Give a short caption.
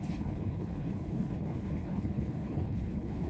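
Jet airliner's engines at takeoff power heard from inside the cabin: a loud, steady rumble through the takeoff roll and climb-out.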